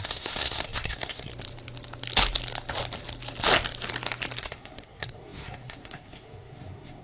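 Foil wrapper of a hockey card pack being torn open and crinkled by hand, with two louder rips about two and a half and three and a half seconds in. The crinkling thins to a few light rustles after about five seconds.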